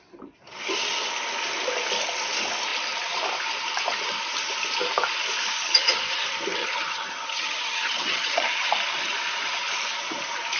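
Bathroom water tap turned on about half a second in and running steadily, with small splashes and clicks over the flow.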